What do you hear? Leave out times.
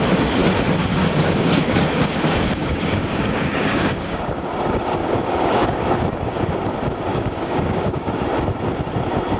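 Steam-hauled passenger train running, heard from a coach window: a steady rumble with the wheels clicking over the rail joints.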